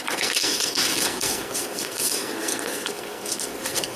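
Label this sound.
paper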